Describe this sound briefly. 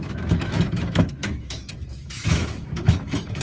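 Iron rods with hooked ends clanking against one another and against the metal trailer as they are handled and pulled from a bundle: a run of irregular metallic clinks and knocks.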